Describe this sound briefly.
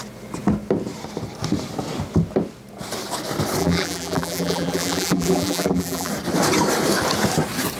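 Handling and opening a cardboard shipping box: a few light knocks and clicks.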